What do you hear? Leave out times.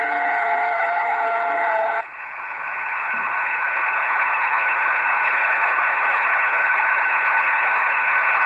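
Shortwave receiver audio from a smartphone SDR tuned in LSB across the 40-metre amateur band. First come several steady whistling tones that shift in pitch as the frequency is changed.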